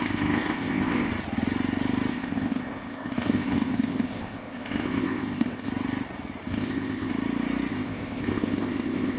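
Single-cylinder motorcycle engine running under load off-road, its note rising and dropping again and again as the throttle is opened and eased over rough ground.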